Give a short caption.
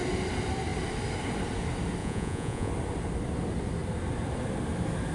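E231 series electric commuter train pulling out of a station and accelerating past. Its traction motor whine climbs steadily in pitch over a continuous rumble of wheels on rail.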